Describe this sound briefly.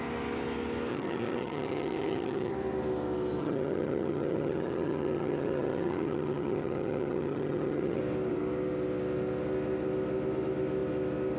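Yamaha Enduro two-stroke outboard motors running steadily at speed, held at about a quarter throttle, over the rush of spray and water against an inflatable boat's hull.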